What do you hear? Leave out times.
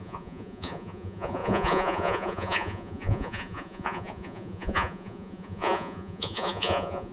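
Steel machine-skate parts clicking and clinking as they are handled and fitted together by hand: rollers, bearings and washers set onto the skate body. Irregular clicks come in clusters.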